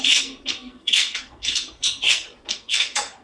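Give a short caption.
Potato being peeled with a hand vegetable peeler.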